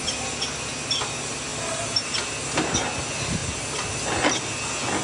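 Light metallic clinks and knocks, about eight to ten scattered through, some with a brief high ring, as metal pieces are handled at a workbench, over a steady hiss of shop noise.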